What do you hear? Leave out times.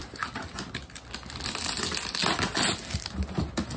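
Packing tape being picked at and peeled off a cardboard box: irregular scratching, crackling and tapping of fingernails on tape and cardboard.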